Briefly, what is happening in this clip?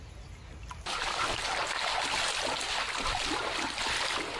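Shallow creek water trickling and splashing over stones.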